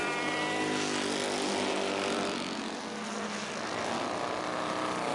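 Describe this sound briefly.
Vintage racing motorcycle engines running hard around a banked track, the engine note rising and falling as bikes accelerate and pass.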